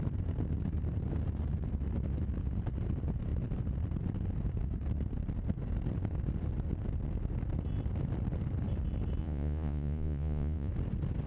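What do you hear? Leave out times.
Honda Varadero V-twin motorcycle ridden at a steady cruising speed: a steady low engine rumble mixed with wind rushing over the bike-mounted microphone.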